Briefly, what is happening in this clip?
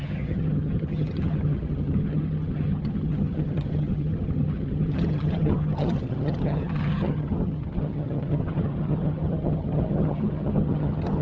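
Wind buffeting the microphone: a steady low rumble that swells and eases with the gusts, with a few brief crackles.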